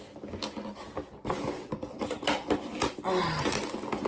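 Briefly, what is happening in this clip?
A printed cardboard product box being opened by hand: scattered clicks and taps of the flaps and packaging.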